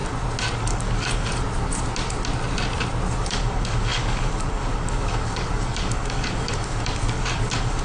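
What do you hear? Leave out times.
Metal knitting needles clicking and scraping against each other as a row of knit stitches is worked in wool: many small, irregular clicks.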